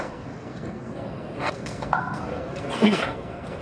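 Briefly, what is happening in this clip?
Weight-stack leg machine clanking and clinking as its plates lift and drop through hard reps, with strained, forceful breathing between the knocks.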